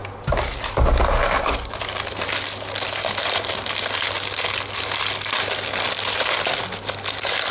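Clear plastic bag crinkling and rustling as it is handled and pulled off a small USB wall charger. There is a dull bump about half a second in.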